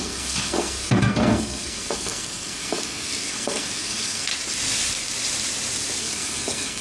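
Tomatoes and tomatillos sizzling as they roast on a hot griddle. There is a steady hiss, a loud knock about half a second in, and a few lighter taps as they are moved about.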